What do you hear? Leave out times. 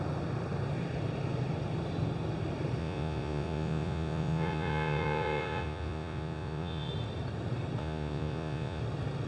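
Steady road traffic noise.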